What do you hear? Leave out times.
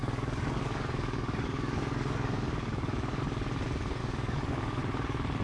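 Small motorcycle engine running steadily at a low, even speed, heard from on the bike as it rides along a dirt track.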